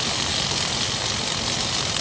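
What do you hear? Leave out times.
Antique Zeyssolff Model B lawn sprinkler running: its water jet hisses steadily, along with the clicking of its hook-and-ratchet drive turning the head.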